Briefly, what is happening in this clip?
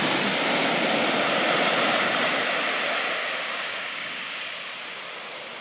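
Large ocean surf breaking and washing in, a steady rush of water.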